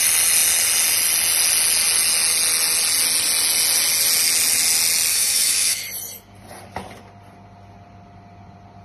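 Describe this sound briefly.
Handheld 1.5 kW fiber laser welder welding galvanized steel sheet.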